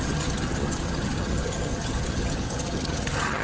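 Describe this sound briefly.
Outdoor roadside ambience with steady traffic noise.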